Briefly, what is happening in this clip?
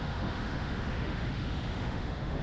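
Storm wind buffeting the microphone with a heavy low rumble, over the rush of Baltic Sea surf breaking on the shore.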